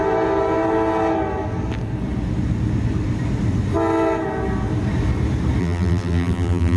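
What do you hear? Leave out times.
Diesel freight locomotive's air horn sounding four blasts, long, short, long and long, the crossing warning as it nears a grade crossing. The heavy rumble of the locomotives and the train rolling by runs underneath.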